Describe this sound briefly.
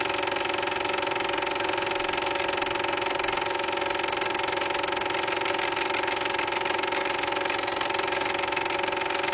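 A cine film projector running with a steady mechanical whirr, several fixed tones held without change.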